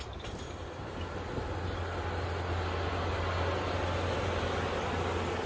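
Case IH Steiger articulated four-wheel-drive tractor working under load with a 12-bottom moldboard plow: a steady low diesel hum with a rushing noise above it. It grows louder toward the middle and eases off near the end.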